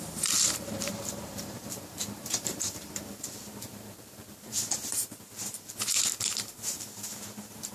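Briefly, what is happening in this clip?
Scattered short rustling and crinkling noises as a German shepherd mouths and noses a fabric stuffed toy.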